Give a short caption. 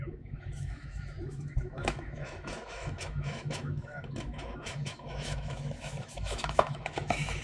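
Hands handling and opening a cardboard trading-card box: scattered taps, scrapes and clicks of the box.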